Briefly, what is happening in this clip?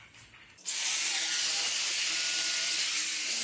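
Power tool working wood, running loud and steady.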